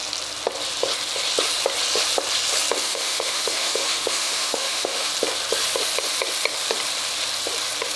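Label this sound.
frying food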